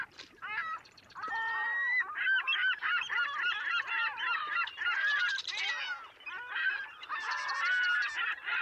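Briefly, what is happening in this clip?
A flock of waterbirds calling loudly and without let-up, many calls overlapping.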